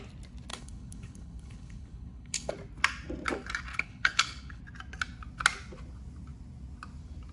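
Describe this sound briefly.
Scattered clicks and light knocks of plastic electrical fittings being handled, as a limit switch and the lamp holder's plastic cover are closed up, over a low steady hum.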